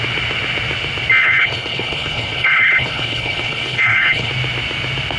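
Emergency Alert System SAME data tones played through a weather-alert radio: three short, identical buzzy data bursts about 1.3 seconds apart, the pattern of the end-of-message code that closes an alert.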